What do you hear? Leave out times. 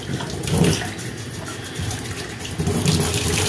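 Water running from a faucet into a utility sink and splashing over a cloth applicator pad held in the stream, the water running straight off the pad's ceramic-coated surface.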